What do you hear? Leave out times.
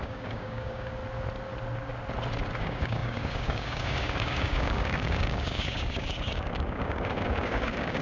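A vehicle driving on a paved road.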